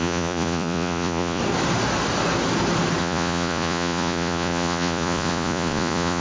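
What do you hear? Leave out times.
Hwacheon D2-5AX 5-axis CNC machining center milling a titanium (Ti-6Al-4V) hinge under flood coolant: a steady rushing hiss of coolant spray over the low hum of the spindle and cutter.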